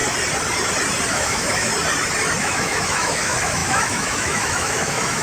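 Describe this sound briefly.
Steady rush of water from a river's falls and rapids, swollen by heavy rain.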